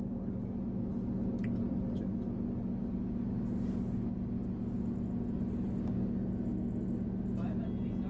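Interior of a moving regional train: a steady drone and hum of the running gear and engine, with a few faint clicks.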